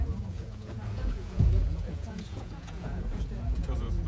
Soundscapes > Urban
Budapest metro M1 historic 1 interier
Historical subway train in Budapest